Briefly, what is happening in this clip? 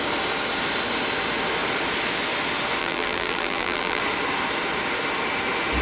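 Boeing 737-400's CFM56-3 turbofan engines running at low taxi thrust: a steady jet roar with a faint high whine that drifts slightly in pitch.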